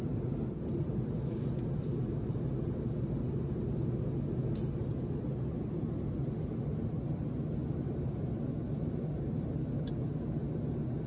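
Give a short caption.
Airbus A330-300 passenger cabin in cruise: a steady, low rumble of airflow and engines.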